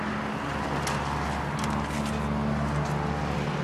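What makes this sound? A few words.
road traffic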